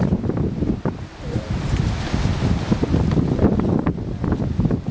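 Wind buffeting the camera's microphone: an uneven, gusting low rumble that eases briefly a little under one and a half seconds in.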